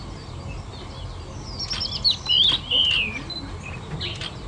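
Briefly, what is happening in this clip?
A bird calling over and over.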